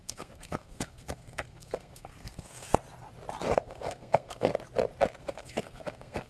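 Sharp, irregular crackling and clicking of thin sheets of frozen Tartary buckwheat ice cracking as fingers pry and snap them apart in a plastic tub. It gets denser and crunchier from about three seconds in.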